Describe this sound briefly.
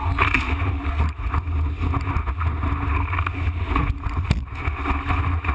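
Seawater lapping and splashing against a surfboard.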